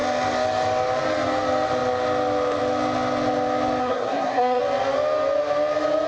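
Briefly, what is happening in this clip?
Sport bike engine held at high revs through a burnout, the pitch wavering slightly.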